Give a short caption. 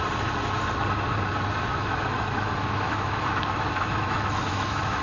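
Electric wood lathe running with a steady hum.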